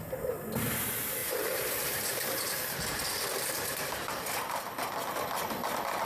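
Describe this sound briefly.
FROMM automatic strapping head feeding, tensioning and sealing a heavy 32 mm steel strap around a bundle of tubes.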